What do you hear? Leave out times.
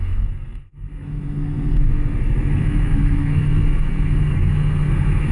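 Pickup truck driving slowly, with engine hum, tyre noise and wind buffeting a camera mic mounted on the outside of the truck.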